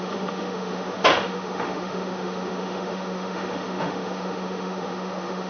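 Steady hum of room noise, with one sharp knock about a second in and two fainter taps after it.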